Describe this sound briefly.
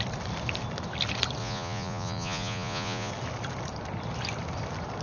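House sparrows splashing in a stone birdbath: many short, sharp flicks and splashes of water as they bathe.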